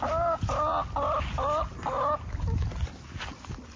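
Hens clucking: a fast run of short, wavering calls, about three a second, that stops a little past halfway, leaving it quieter.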